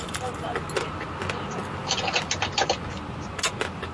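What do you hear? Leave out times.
Eating sounds: light clicks and taps of wooden chopsticks against a bowl.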